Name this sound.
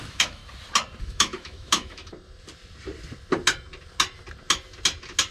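grill igniter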